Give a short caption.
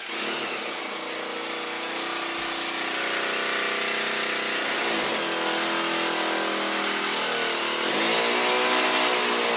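Electric hammer drill running and hammering into concrete with a steady buzzing clatter.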